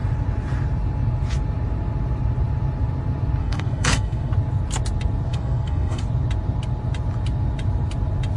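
Cabin noise inside a car: a steady low engine and road rumble with a faint steady hum. There is a sharp click about three and a half seconds in, then a run of quick, evenly spaced ticks, about three a second, through the second half.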